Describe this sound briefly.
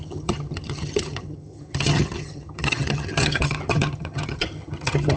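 Handling noise of plastic containers and packaging: a string of clicks, knocks and crinkling rustles.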